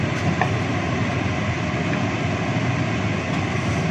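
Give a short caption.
Gas stove burner running steadily under a wok of simmering coconut-milk sauce, with a few light clicks.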